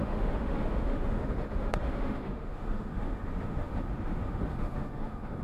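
Motorcycle on the move: steady wind rush over the camera microphone with the engine running underneath, and one sharp click about one and a half seconds in.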